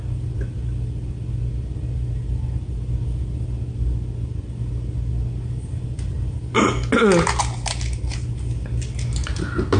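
Steady low hum of the room, with a short wordless vocal sound about seven seconds in, falling in pitch, followed by a few light clicks and taps from small glass paint bottles and a brush being handled and set down on the work surface.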